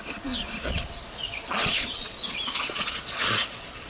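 A dog making two short, sharp sounds about a second and a half apart, the first the louder.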